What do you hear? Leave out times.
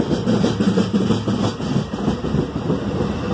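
NJ Transit bi-level commuter coaches rolling past close by: a steady rumble of wheels on rail with a scatter of clicks and knocks.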